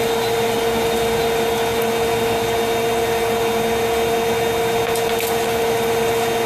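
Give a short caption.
Steady mechanical hum with a strong even tone from workbench equipment running, with a few faint clicks of small tools.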